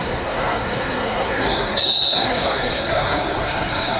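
Referee's whistle blown once, a short shrill blast of about half a second near the middle, signalling the start of the wrestling period. It sounds over the steady chatter of a crowded gym hall.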